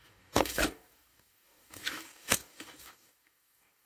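Handling knocks and clicks of a plastic turkey baster against a plastic measuring cup: two sharp knocks close together about half a second in, a few softer clicks around two seconds, and another sharp click about two and a half seconds in.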